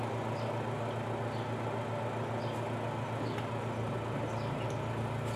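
Praxis twin-tub washing machine running: a steady low motor hum with faint, scattered ticks.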